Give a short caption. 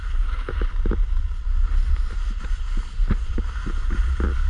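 Wind rumbling and buffeting on an action camera's microphone during a snowboard run, over the steady hiss of a snowboard sliding on snow, with frequent short scrapes and clatters.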